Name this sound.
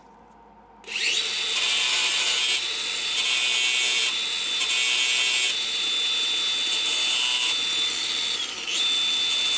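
power tool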